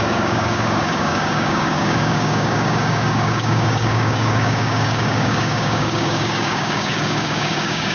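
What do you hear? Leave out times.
GE ES43ACi diesel-electric locomotive's V12 GEVO engine chugging steadily under load as it hauls a freight train past.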